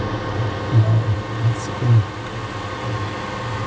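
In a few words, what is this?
submersible machinery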